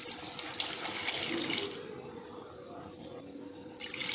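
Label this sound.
water pouring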